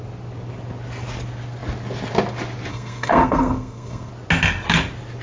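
Stainless steel kitchen bowl clattering and knocking against the benchtop as it is picked up, handled and set down. There are a few separate clanks, the loudest about three seconds in and two more close together near the end.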